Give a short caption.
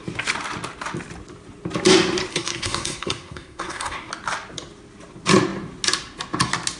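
9 mm P.A.K. blank cartridges being pressed one at a time by hand, without a loader, into the magazine of a GSG StG44 blank-firing rifle. Each goes in with a sharp metallic click.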